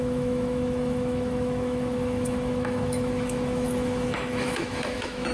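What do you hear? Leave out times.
Scattered metal clinks of wrenches and a collet nut as the bit is changed on a CNC router spindle.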